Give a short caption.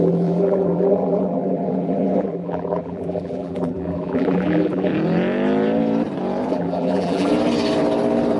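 Rallycross car's engine revving hard through the gears on a dirt course, its pitch climbing and dropping back again and again as it accelerates, shifts and lifts through the turns.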